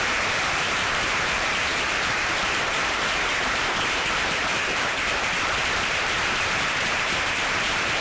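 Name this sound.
audience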